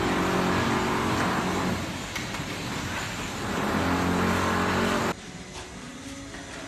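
An engine or motor running with a low hum, swelling twice. About five seconds in it cuts off abruptly to a quieter, steady low hum.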